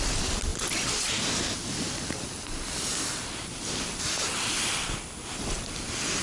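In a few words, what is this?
clothing rustle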